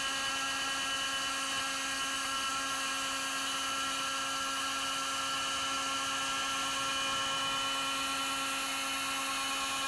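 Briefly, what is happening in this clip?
Proxxon MF 70 mini milling machine's spindle motor running at a steady speed with a constant whine, its small end mill cutting through the thin aluminium wall of a beer can.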